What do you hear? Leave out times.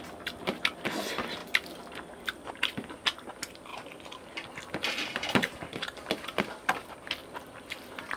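Two people eating rice and fish curry with their hands: chewing and lip smacking close to the microphone, with fingers squishing rice on the plates. Many short, irregular clicks and smacks.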